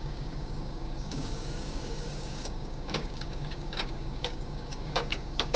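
Steady low hum of a vehicle heard from inside. About a second in there is a hiss lasting just over a second. It is followed by a run of irregular sharp clicks and knocks, the loudest near the end, before a sudden switch to louder rushing noise.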